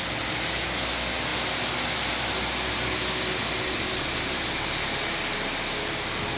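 Pressure washer jet spraying water onto paving: a steady, even hiss.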